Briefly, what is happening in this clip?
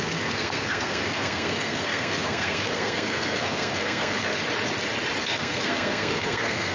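Heavy rain falling steadily on wet asphalt and puddles: an even hiss with frequent sharp ticks of single drops splashing close by.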